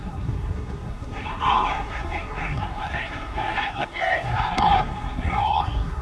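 Footballers shouting and calling out to each other on the pitch in short raised-voice bursts from about one and a half seconds in, over a steady low rumble.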